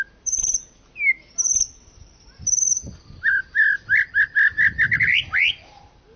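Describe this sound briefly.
White-rumped shama singing in loud, varied phrases separated by short pauses: a run of repeated clear notes, fast rising trills, a dense burst of mixed notes.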